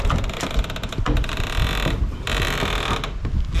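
A wooden screen door pushed open against its stretched coil spring, with a dense run of rattling clicks and rustling, then a step down onto concrete-block steps near the end.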